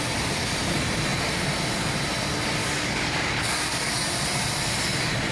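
Steady running noise of an automatic sheet-metal cutting and stacking line: a continuous rumble and hiss with no distinct impacts. The hiss steps up and down abruptly a few times.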